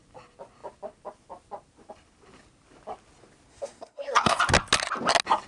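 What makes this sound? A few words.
chicken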